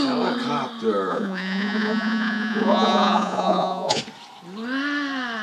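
A person's voice making drawn-out wordless sounds: a falling cry at the start, long held tones through the middle, and a rise-and-fall near the end.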